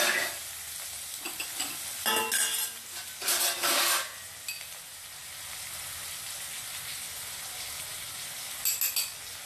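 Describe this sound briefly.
Sliced onions and tomatoes sizzling in oil in a stainless steel pot.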